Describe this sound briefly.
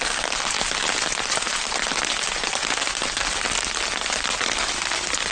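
Steady rain pattering, a dense crackle of many fine drops.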